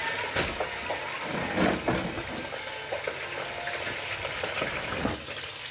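Food sizzling in a frying pan, a steady hiss, with a few knocks and clatters along the way.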